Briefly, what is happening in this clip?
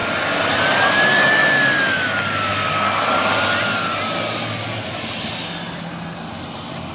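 Model turboprop engine of an RC scale Embraer T-27 Tucano running on the ground, its propeller turning.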